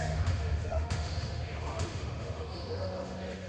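Basketballs bouncing on a hardwood gym floor, a few irregular thuds ringing out in the large hall, with indistinct voices in the background.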